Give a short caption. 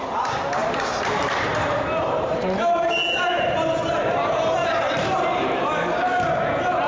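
Players' voices and shouts echoing in a gymnasium, with the thuds of a volleyball being hit and bouncing during a rally.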